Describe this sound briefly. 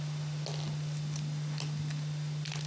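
Small crackles and clicks of an eggshell being picked off by fingers, coming singly and spread apart, over a steady low hum.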